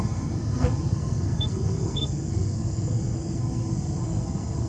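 Steady high-pitched insect drone, with two short high chirps about a second and a half and two seconds in, over a low rumble.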